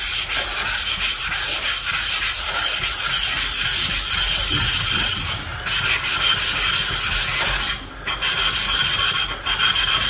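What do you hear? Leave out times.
Deba knife blade being rubbed back and forth on a wet whetstone.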